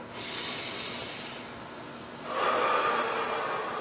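A man's deep breathing during slow squats: a soft, drawn-out breath, then a louder breath starting about two and a half seconds in.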